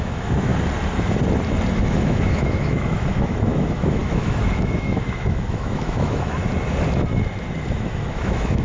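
Wind buffeting the phone's microphone on a moving motorcycle: a gusty rumble with the motorcycle running beneath it and a faint steady high whine.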